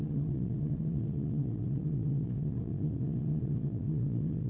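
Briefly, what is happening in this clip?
Steady low drone inside the passenger cabin of an Airbus A330-300 in flight: engine and airflow noise, even and unbroken.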